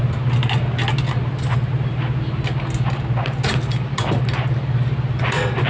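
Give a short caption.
Metal wire parts of a dish rack clinking and tapping as they are handled and fitted together: scattered small clicks.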